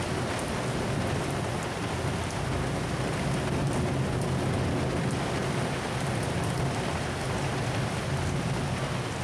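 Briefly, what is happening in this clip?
Heavy rain falling steadily, with individual drops ticking on nearby surfaces.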